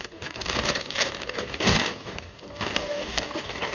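Brown paper bag crinkling and rustling in irregular bursts as it is handled and opened, the loudest burst about two seconds in.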